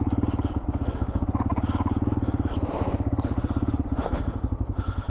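Yamaha TW200's single-cylinder four-stroke engine chugging at low revs off-road, the beats slowing and spacing out about four seconds in. Scattered crackles of brush breaking against the bike.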